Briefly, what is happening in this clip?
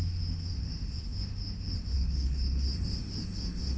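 Crickets chirping in a continuous high trill, pulsing fast and evenly, over a low rumble.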